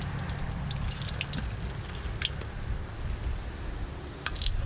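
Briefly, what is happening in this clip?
Taro cakes deep-frying in hot oil in a wok, a steady sizzle with scattered sharp pops.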